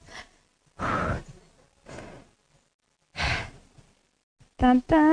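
A woman breathing out heavily twice, like sighs, as she catches her breath after high-intensity exercise. Near the end she starts singing short 'tan-tan-tan' syllables on one steady note.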